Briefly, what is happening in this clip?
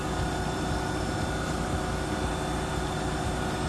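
Small engine on a mobile detailing trailer rig running steadily at idle.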